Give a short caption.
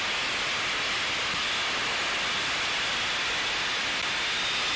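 Loud, steady hiss inside the cockpit of an aerobatic plane in flight: an even rush of airflow and engine noise with no distinct engine note.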